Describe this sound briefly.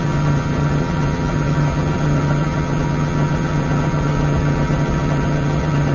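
Steady electrical mains hum with a buzzy stack of overtones, unchanging in pitch and loudness throughout.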